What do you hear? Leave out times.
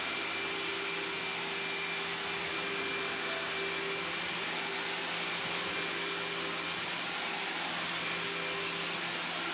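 Dirt Devil self-propelled upright vacuum cleaner running steadily while being pushed over a bare wooden floor: an even rushing motor noise with a steady hum and a high whine in it.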